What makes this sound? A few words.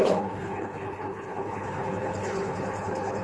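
wood lathe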